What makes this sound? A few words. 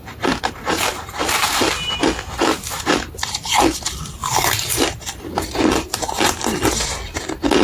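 ice chewing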